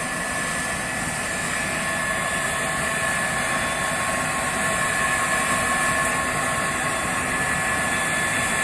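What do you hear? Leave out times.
Case IH Axial-Flow 6150 combine harvester running under load while harvesting triticale: a steady drone from the engine and threshing machinery with a few held tones. It grows gradually louder as the combine comes closer.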